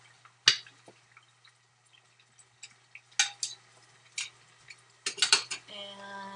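Scattered clinks and knocks of metal tomato cans and cookware being handled, with a quick cluster of clinks about five seconds in, followed by a short steady pitched sound near the end.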